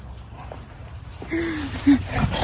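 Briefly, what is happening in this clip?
A dog whining and barking in excitement, with high calls that drop sharply in pitch.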